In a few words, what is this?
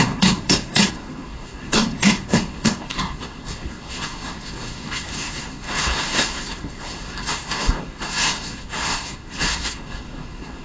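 cloth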